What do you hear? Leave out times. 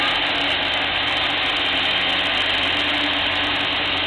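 Fendt 920 tractor's six-cylinder diesel engine working hard under full load while pulling the sled.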